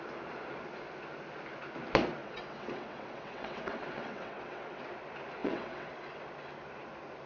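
Steady hiss of an old film soundtrack, with a few separate knocks scattered through it; the sharpest comes about two seconds in.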